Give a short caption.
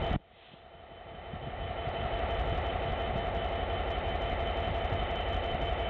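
British Rail Class 66 diesel locomotive's EMD two-stroke V12 engine running at idle while standing, a steady low rumble with a steady whine over it.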